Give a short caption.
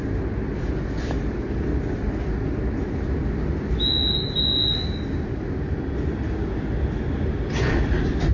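Moderus Alfa tram running on its rails with a steady low rumble.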